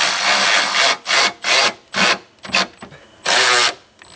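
Cordless Milwaukee drill with a socket extension driving down the bolts of an auxiliary battery clamp. One run of about a second, then four short bursts and a final longer run near the end.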